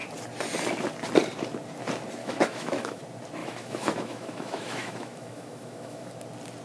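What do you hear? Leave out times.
Handling noise: scattered light clicks and taps with faint rustling, as small objects are handled close to the microphone.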